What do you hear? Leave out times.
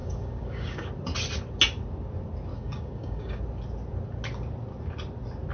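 Eating rotisserie chicken by hand, close to the microphone: wet squishing and tearing of meat and skin and chewing with lip smacks, heard as scattered short wet clicks over a low steady hum.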